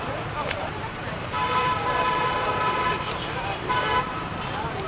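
Vehicle horns honking in street traffic: a short honk, then a long one lasting about a second and a half, then a brief toot near the end, over the steady noise of passing traffic.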